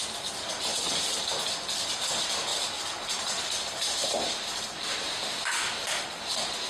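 Flat microfibre mop swishing across a wooden floor, with the Jack Russell terrier puppies' claws clicking on the boards as they scamper after it. A sharper scuff comes about five and a half seconds in.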